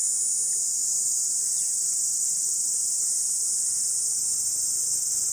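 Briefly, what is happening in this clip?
Cicada singing.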